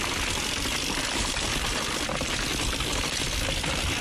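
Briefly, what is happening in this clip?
Wind buffeting the microphone of a mountain biker's camera while riding, with tyre noise and scattered knocks from the trail.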